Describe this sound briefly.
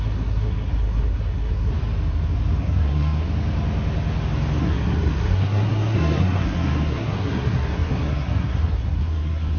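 GM 7.4 L Vortec (L29) big-block V8 running steadily, fitted with new FAST 36 lb/hr injectors and a new fuel pressure regulator.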